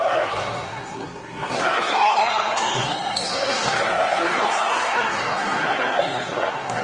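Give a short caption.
Basketball game sound in a gym: a ball bouncing on the hardwood floor amid the voices of players and spectators, with the hall's echo.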